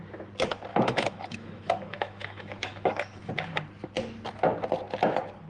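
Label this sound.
ignition coils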